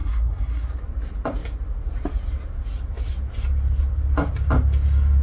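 Kitchen handling while working a mixture: light rubbing and a few soft knocks, over a low steady hum that grows louder about two-thirds of the way in.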